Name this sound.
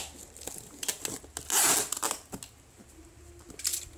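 packing tape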